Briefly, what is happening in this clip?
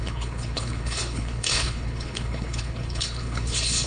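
Spoons clinking and scraping against plates.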